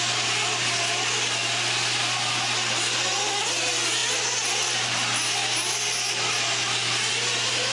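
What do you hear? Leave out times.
Several 1/8-scale nitro truggy engines racing around the track, a continuous high-pitched buzz whose pitch keeps rising and falling as they throttle up and back off. A steady low hum sits beneath.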